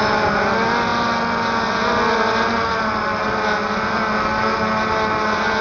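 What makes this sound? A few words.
drone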